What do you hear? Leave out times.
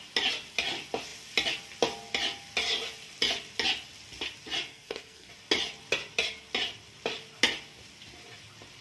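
Sliced shallots, garlic and chili sizzling in oil in a wok.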